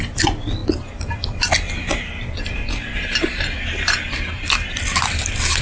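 Close-miked eating sounds: a person chewing a mouthful of rice and side dishes, with wet mouth clicks and occasional crunches.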